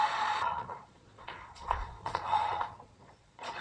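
A loud passage with a steady tone cuts off suddenly just under a second in, leaving faint, irregular sighs and breaths.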